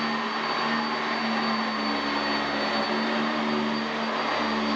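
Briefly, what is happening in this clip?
Sanitaire SC679J commercial upright vacuum cleaner running as it is pushed over carpet, its brush roll sweeping the pile. The motor keeps a steady hum with a thin high whine, and the low hum shifts a little in pitch as the vacuum moves.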